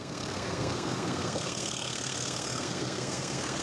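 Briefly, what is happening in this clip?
Passenger train hauled by an Alco RSD-39 diesel locomotive running steadily, heard from on board: a continuous rumble of wheels on the rails and air rushing past, under a low steady diesel drone.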